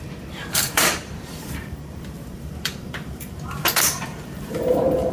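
A front-wheeled walker being lifted and set down on a hard floor as a child steps with it. Its legs and wheels knock down in short clacks, with two loud double knocks about three seconds apart. A low voice-like hum starts near the end.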